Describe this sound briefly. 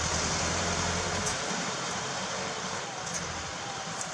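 Farm tractor's diesel engine running under load as it pulls a tillage implement through the soil.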